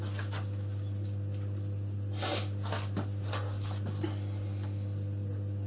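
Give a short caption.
Steady low electrical hum.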